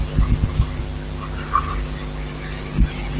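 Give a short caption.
Graphite pencil making short, hard-pressed shading strokes on paper to darken the hair, heard as faint, irregular scratches and soft taps.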